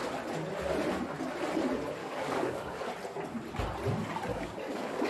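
Water trickling and splashing inside a cave, a steady wet hiss with a few small knocks.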